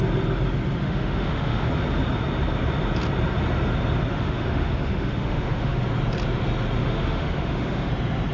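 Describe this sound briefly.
Steady low diesel drone of ship engines manoeuvring in harbour, a deep rumble with a hum of several even tones.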